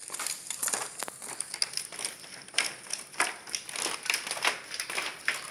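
Footsteps scuffing and tapping down tiled stairs, an irregular run of short taps a little under two a second.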